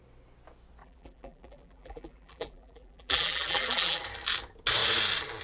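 Magic Bullet personal blender pulsed twice, about a second each, chopping cauliflower pieces, its motor winding down in pitch after each pulse. Before that come clicks and knocks as the cup is handled and set on the base.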